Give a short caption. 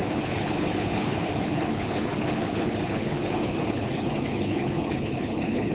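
Rotogravure printing machine running, its plastic film web feeding over the rollers: steady machine noise with a constant low hum.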